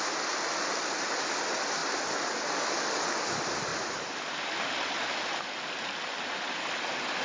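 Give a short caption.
Shallow river water rushing steadily over rocks and riffles. The sound shifts abruptly in level and tone a few times.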